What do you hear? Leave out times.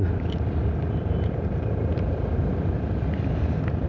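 Steady low rumble of outdoor background noise.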